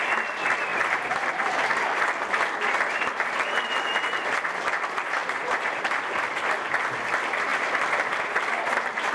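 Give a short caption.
A crowd applauding loudly and steadily.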